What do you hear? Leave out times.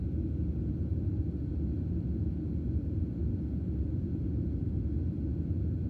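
Jet airliner cabin noise while taxiing: a steady low rumble from the idling engines and the wheels rolling over the taxiway, with a faint steady high whine.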